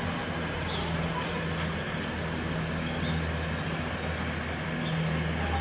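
C-130 Hercules transport aircraft passing overhead: the low, steady drone of its four Allison T56 turboprops, which swells and fades in slow pulses.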